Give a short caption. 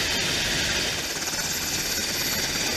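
Aircraft engines running on a carrier flight deck, a steady, even rushing noise with no distinct events.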